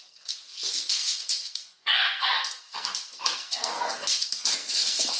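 A large dog and a puppy play-fighting, with a quick run of short barks and yips.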